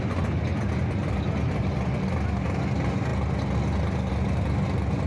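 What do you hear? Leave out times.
A drag-race sedan's engine running steadily at the starting line.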